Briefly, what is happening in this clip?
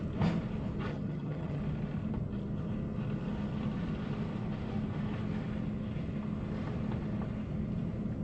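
Steady engine drone heard from inside a vehicle's cab, with a low steady hum and a few scattered knocks.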